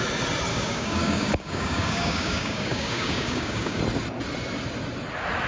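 Steady road traffic noise from passing vehicles, with wind buffeting the microphone. One sharp click about one and a half seconds in.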